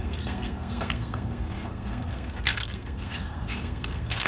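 Aerosol can of acrylic clear coat spraying onto a mag wheel in short hissing bursts, with a longer, denser burst near the end.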